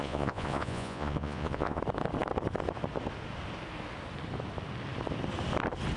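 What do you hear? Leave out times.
Wind buffeting the microphone of a moving helmet camera, with scattered knocks and rattles.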